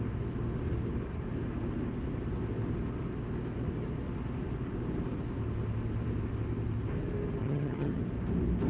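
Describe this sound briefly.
Supreme vertical feed mixer wagon running loaded with forage, its auger churning the feed with a steady low mechanical rumble.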